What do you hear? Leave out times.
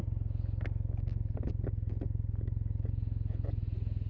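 Can-Am Ryker 900's three-cylinder engine idling steadily at a standstill. Over it come scattered clicks and knocks and soft rubbing close to the microphone as a cloth is worked over the machine.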